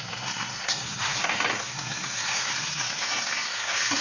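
Batter-fried chicken pieces sizzling in a steel kadai with a little oil and sauce, with the steel spatula scraping and clinking against the pan a few times as they are stirred in.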